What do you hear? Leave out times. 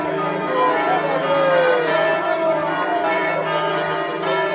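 Church bells pealing, many overlapping tones ringing on without a break, with a few voices beneath.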